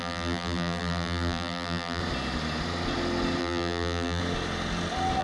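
Backhoe loader's diesel engine idling steadily.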